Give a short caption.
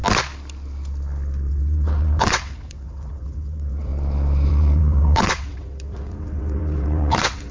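Handgun fired in deliberate slow fire.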